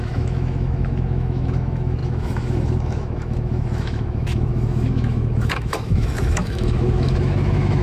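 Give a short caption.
GMC Sierra pickup's engine running at low speed while the truck is slowly manoeuvred into a parking spot, a steady low hum.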